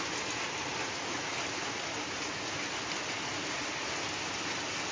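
Heavy rain mixed with hail pouring down in a steady, dense hiss.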